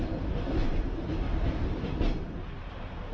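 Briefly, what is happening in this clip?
Class 142 Pacer diesel railbus running along the line, heard from the driver's cab: a steady low rumble with frequent sharp clicks as its wheels cross rail joints.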